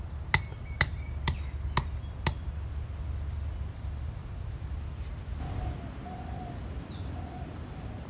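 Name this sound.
mortar and pestle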